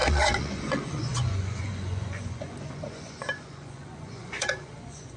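Metal ladle clinking against the rim and side of a metal cooking pot while curry is served out: a loud cluster of clinks at the start, then a few single clinks spread through the rest.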